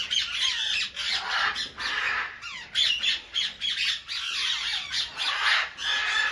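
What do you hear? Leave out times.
Psittacula parakeets (ringneck, moustached, Alexandrine and Derbyan) squawking: harsh, shrill calls in rapid, overlapping runs, broken by a few short pauses.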